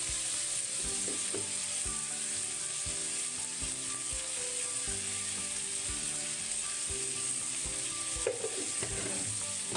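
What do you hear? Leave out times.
Chopped tomatoes and green peas sizzling in hot oil in an aluminium kadhai, a steady hiss, with the scrape and clink of a metal spatula stirring them now and then.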